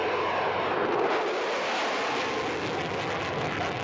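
Loud, steady jet engine noise from a four-ship formation of USAF Thunderbirds F-16 fighters flying overhead.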